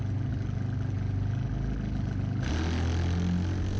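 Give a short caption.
A junior dragster's single-cylinder engine running at a steady idle, heard up close from the car.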